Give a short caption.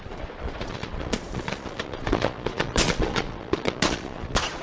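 Fireworks going off.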